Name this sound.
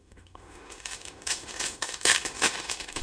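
foil wrapper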